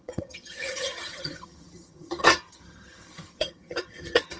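Water poured briefly into a stainless-steel percolator coffee pot, then one sharp metal clank and a run of light metallic clicks and clinks as the pot's lid and inner parts are handled.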